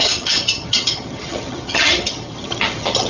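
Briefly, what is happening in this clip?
Wire grilling basket clinking and rattling against a ceramic platter as it is set down and opened, and a fork clinking on the grate as grilled vegetables are lifted off. The clanks are scattered.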